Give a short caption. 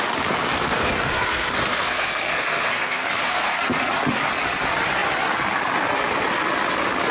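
Consumer fireworks going off.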